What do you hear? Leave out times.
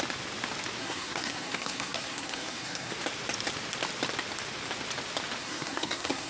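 Wood campfire crackling: scattered, irregular sharp pops and ticks over an even, steady hiss.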